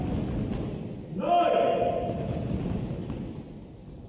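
A loud call in a person's voice about one and a half seconds in, fading over about a second, over thuds of boxing gloves hitting heavy punching bags in an echoing hall.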